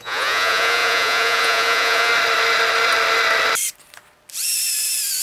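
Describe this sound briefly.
Hand-held electric drill drilling a hole into the milling machine's metal casting, run in four bursts with stops between. The third, shortest burst is the loudest and its pitch rises sharply; a longer pause with only faint ticks comes before the last burst.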